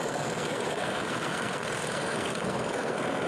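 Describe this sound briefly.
English Electric Class 37 diesel locomotives pulling away under power.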